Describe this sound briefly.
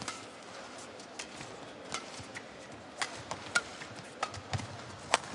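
Badminton rally.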